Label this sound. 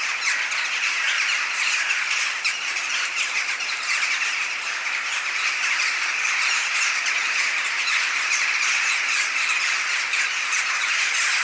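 crow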